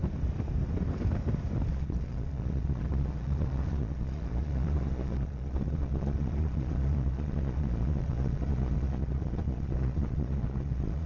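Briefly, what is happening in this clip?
Cruiser motorcycle engine running steadily at road speed, with wind noise on the bike-mounted microphone.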